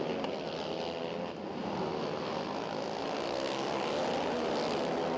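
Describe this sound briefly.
Several racing quad (ATV) engines running hard together, their pitches wavering up and down as they rev through the turns.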